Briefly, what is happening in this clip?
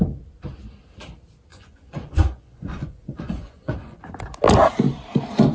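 Scattered knocks and clatter of things being handled.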